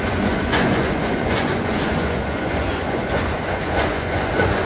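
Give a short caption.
A steam-hauled freight train of box wagons rolls past close by, its wheels clattering over the rail joints with some squeal.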